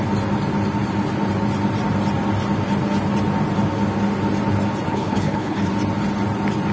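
Steady, unchanging hum with an even hiss underneath.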